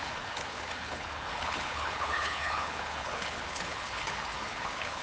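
Mountain bikes riding over a dirt trail, with tyre noise on soil and scattered clicks and rattles from the bikes. A brief high-pitched squeal sounds about two and a half seconds in.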